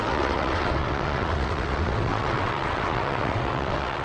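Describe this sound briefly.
Embraer E190 regional jet on final approach with gear down, its turbofan engines giving a steady rushing noise that neither rises nor falls.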